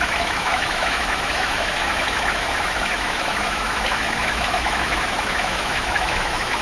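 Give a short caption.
Steady, even outdoor background noise with a running-water-like hiss and no distinct events.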